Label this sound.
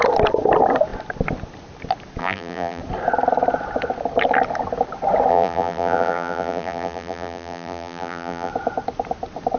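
water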